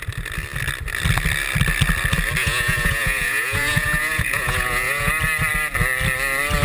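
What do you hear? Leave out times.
Motocross bike's engine revving up and down as it tows a skier on a rope over snow, its pitch rising and falling repeatedly, over a heavy low rumble.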